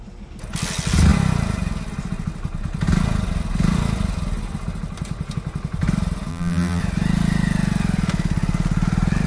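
Hero Splendor Plus motorcycle's 97cc single-cylinder four-stroke engine idling, then revved up about half a second in. The revs rise and fall for several seconds and hold steadier and higher near the end.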